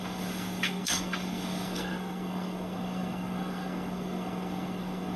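Steady hum with a fan-like hiss from running bench test equipment, and a couple of short clicks about a second in.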